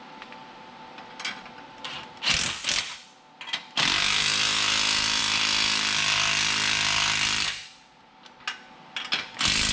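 Cordless impact wrench hammering as it tightens a bolt on an exhaust hanger. It goes in a few short bursts, then one steady run of nearly four seconds from about four seconds in, then short bursts again near the end.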